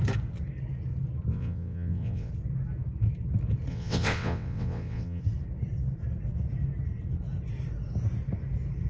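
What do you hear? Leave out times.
Plastic felt-tip markers being handled: a few sharp clicks and taps as caps come off and go on and the markers are set down, spread out with faint marker strokes on paper in between, over a steady low hum.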